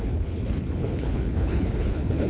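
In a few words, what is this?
subway train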